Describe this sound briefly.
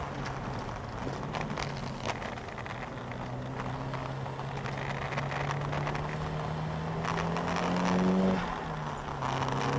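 Nissan 200SX engine heard from inside the cabin on track.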